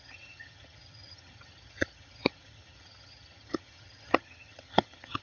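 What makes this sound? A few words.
monkey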